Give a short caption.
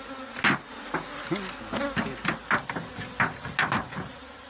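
Honey bees buzzing around an open hive with a steady hum, broken by sharp wooden knocks as the hive box and its parts are handled.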